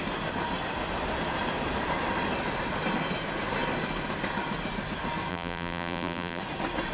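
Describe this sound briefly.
Norfolk Southern freight train passing. The lead diesel locomotive's horn sounds as it approaches.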